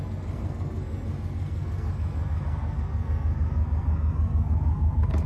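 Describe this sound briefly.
Subaru Impreza STi's flat-four boxer engine idling steadily with an even, pulsing low rumble.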